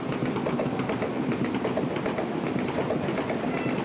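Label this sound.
electric train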